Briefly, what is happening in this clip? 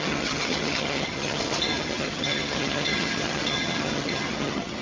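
Narrow-gauge train rolling along, heard from an open carriage window: steady wheel-on-rail noise with clickety-clack over the rail joints.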